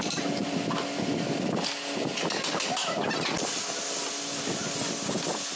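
Loose wooden slats knocking and clattering as they are laid onto a wooden table frame, over a steady hum. A steady hiss comes in about three and a half seconds in.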